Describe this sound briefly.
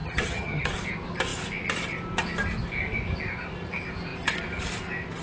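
Steel spoon scraping and clinking against an empty stainless steel plate in repeated, irregular strokes, gathering up the last bits of food.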